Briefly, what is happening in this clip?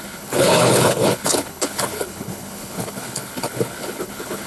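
Household electric sewing machine zigzag-stitching stretch fabric to mesh.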